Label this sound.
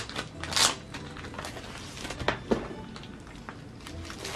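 plastic wrap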